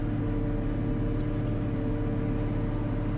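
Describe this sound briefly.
SAME Titan 190 tractor's six-cylinder diesel engine working steadily under load while pulling a plough.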